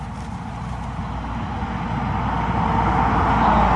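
A low rumbling noise that grows steadily louder over the few seconds.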